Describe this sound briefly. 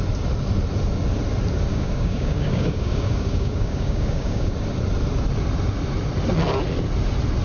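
Steady low rumble of a car driving on snowy roads, heard inside the cabin.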